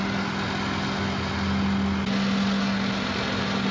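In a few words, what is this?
concrete pump truck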